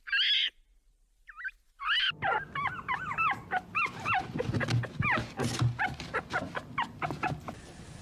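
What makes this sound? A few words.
puppy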